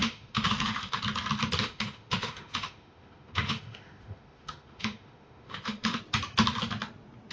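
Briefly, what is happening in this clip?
Typing on a computer keyboard.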